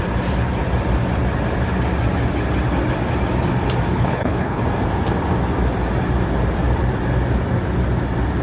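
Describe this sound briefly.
Steady hum of running heavy machinery, with steady low tones and a few faint clicks over it.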